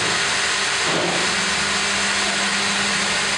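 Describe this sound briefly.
Fimaksan automatic log carriage and hydraulic vertical band saw running: a steady hissing machine noise with a low hum, broken by several sharp knocks.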